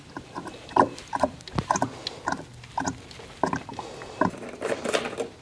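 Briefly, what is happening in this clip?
Motor oil glugging out of a plastic bottle into a funnel: an irregular run of short gurgling glugs.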